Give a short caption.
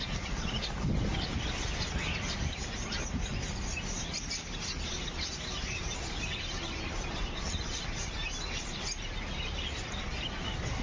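Many caged small birds chirping and chattering together in a dense, continuous chorus of short high calls.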